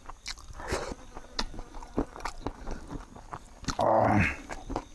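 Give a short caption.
Close-mouthed chewing and eating sounds of a person eating rice with pork innards pickle by hand: soft wet smacks and clicks.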